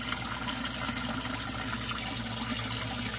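Water trickling and splashing into an aquaponics fish tank from a pipe, with air bubbles rising from the aerator, over a steady low hum.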